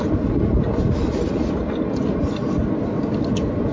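Steady low rumble of a car running, heard inside its cabin, with a few faint clicks of chewing and handling food.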